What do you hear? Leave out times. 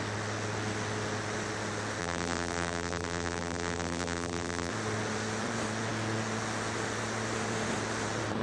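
Flyzone Calypso RC plane's electric motor and propeller running at a steady pitch, heard from a camera mounted on the airframe, over a rush of air.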